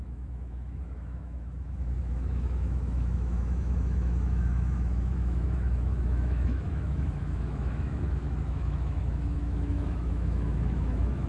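Single inboard engine of a Grand Banks 36 trawler running at idle: a steady low rumble that gets louder about two seconds in.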